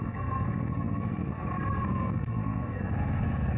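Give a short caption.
V-twin cruiser motorcycle engine running at low speed through stop-and-go traffic, heard from a camera mounted on the bike. Its pitch wavers up and down a little with the throttle. The sound is steady and muffled, with little above the midrange.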